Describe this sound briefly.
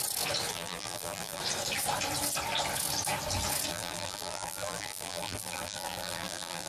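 Kitchen knife cutting chunks off a raw potato held in the hand, with short, crisp, irregular snaps and clicks as the pieces split off and fall onto chopped greens.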